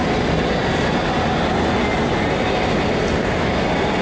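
Steady, even background noise with nothing standing out; the wooden pipe being handled is not played.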